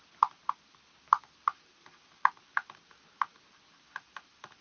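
Stylus tapping and clicking on a pen tablet during handwriting: a string of faint, irregular clicks, roughly two a second.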